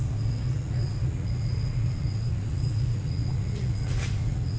Crystal Bridges Museum of American Art, Bentonville, Arkansas, USA - West Walkway
Sunset along the West Walkway at Crystal Bridges Museum of American Art